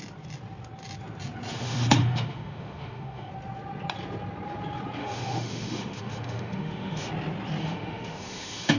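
Pen-style glass cutter's wheel scoring a sheet of mirror glass: a continuous scratchy rasp as the wheel is drawn along the cut lines. There is a sharper, louder click about two seconds in and a short one near the end.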